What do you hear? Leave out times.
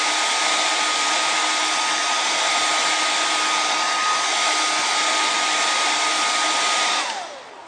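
Hair dryer blowing hot air on freshly applied contact cement to set it: a steady rushing hiss with a constant high motor whine.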